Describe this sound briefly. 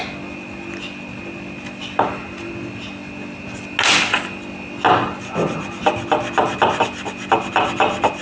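Wax crayon on paper over a wooden desk.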